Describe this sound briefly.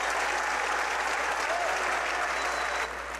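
Large audience applauding, a dense, even sound of many hands clapping.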